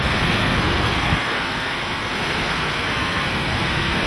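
Hurricane-force wind and driving rain, a steady rushing noise, with wind buffeting the microphone. The low rumble of the buffeting drops off about one and a half seconds in.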